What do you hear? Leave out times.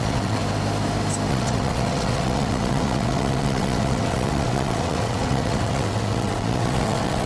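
A Cessna's piston engine and propeller droning, heard from inside the cabin, with the tone shifting several times as the power is changed on the landing approach.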